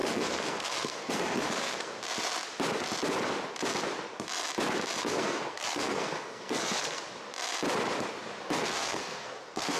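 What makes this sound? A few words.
firework cake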